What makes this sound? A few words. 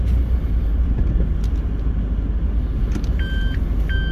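reversing beeper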